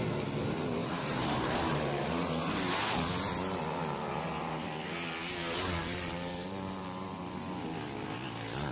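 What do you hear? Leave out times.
Several motocross dirt bike engines racing past on a dirt track, revving up and down with the pitch rising and falling.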